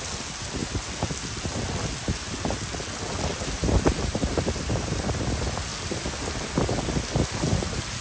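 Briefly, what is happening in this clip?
Heavy tropical downpour: a steady, dense hiss of rain falling on wet paving, with many close drops spattering throughout.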